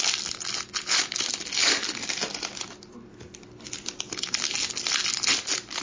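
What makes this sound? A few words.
foil wrapper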